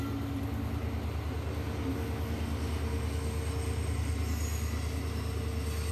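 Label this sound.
diesel train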